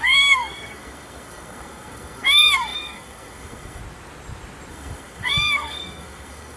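Little owl giving three short calls a few seconds apart, each rising and then falling in pitch.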